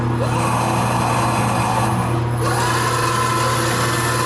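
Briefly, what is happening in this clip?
Nachi SH200 industrial robot's servo motors whining as the arm runs through a sequence of moves.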